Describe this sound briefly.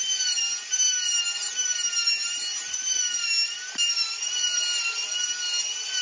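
Handheld electric plunge router cutting a groove in a wooden board, its high motor whine wavering up and down in pitch as the bit takes load.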